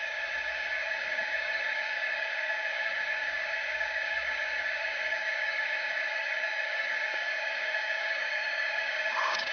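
Model steam launch's machinery running with a steady whir made of several fixed tones over a hiss; it swells at the start, then holds level. A brief small click sounds near the end.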